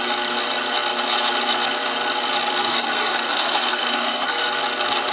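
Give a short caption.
Drill press running steadily, its twist bit cutting through a metal plate: a constant motor hum with the hiss of the bit cutting.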